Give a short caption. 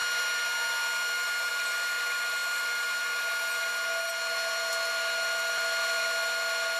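Band saw running steadily as its blade cuts horizontal slices off a log fed on a sliding carriage.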